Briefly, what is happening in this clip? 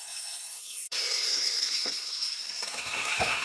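Angle grinder with an ordinary abrasive cutting disc, sprayed with WD-40, cutting through 10 mm aluminium plate: a steady high whine whose pitch wavers as the disc bites, the disc not clogging.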